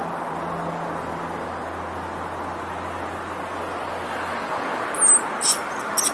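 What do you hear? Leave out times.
Road traffic going past: a steady rush of tyres and engines that swells and fades.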